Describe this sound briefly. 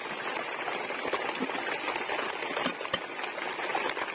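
Steady hiss of rain falling on leaves and a thatched roof.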